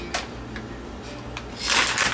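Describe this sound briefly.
Plastic bag of shredded cheese crinkling and rustling in the hand, with many small clicks as it is handled.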